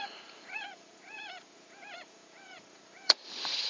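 A string of short coyote-type yelps, each rising and falling in pitch, about a dozen over three seconds. About three seconds in, a single rifle shot cracks out, a shot that misses the coyote, and a rush of noise follows.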